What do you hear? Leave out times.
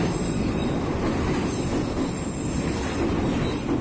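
Container freight train's flat wagons rolling past close by: steel wheels rumbling and knocking over the rails.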